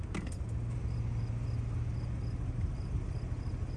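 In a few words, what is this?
farm machinery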